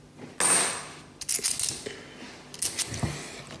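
50p coins clinking against each other as they are handled: a sharp ringing clink about half a second in, then a few lighter clicks around one and a half and nearly three seconds in.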